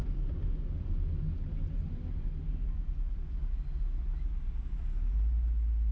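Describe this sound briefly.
Low, steady rumble of a car's engine and tyres heard from inside the cabin while driving in city traffic, swelling and easing slightly as it goes.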